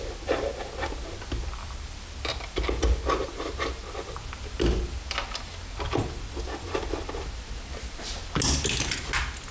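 Small clicks, taps and scrapes of hand tools and parts being handled: screwdrivers working screws into a small metal connector module and D-sub plugs being fitted to it. The clicks are scattered, with a quicker run of sharper clicks about eight and a half seconds in.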